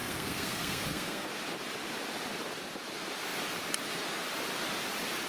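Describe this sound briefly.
River water rushing over bedrock ledges in a steady rush.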